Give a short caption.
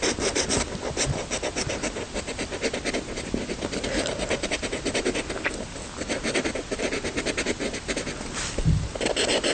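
Light blue felt-tip marker rubbing and scratching across paper as an area is coloured in, in faint strokes that come and go, with a few light taps.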